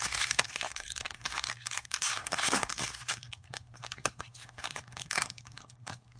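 A foil Pokémon trading-card booster pack being torn open and crinkled in the hands, loudest over the first three seconds or so. Quieter rustling follows as the cards are slid out of the wrapper.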